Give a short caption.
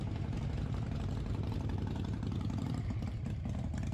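A loud engine idling steadily.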